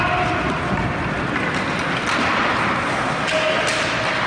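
Ice hockey play along the boards: several sharp knocks and clacks of sticks, puck and players against the boards and glass, the loudest a little past two seconds in, over steady rink noise.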